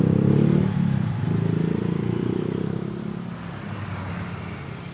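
A motor vehicle's engine running close by, loudest at first and then fading steadily as it moves away.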